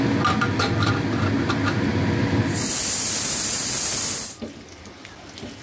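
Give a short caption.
Kitchen cooking sounds in several short cuts: spiced beef bubbling in an aluminium pressure cooker, metal clicks and clanks as the cooker's lid is fitted, and four bursts of hissing and splashing as boiled water is poured over rice.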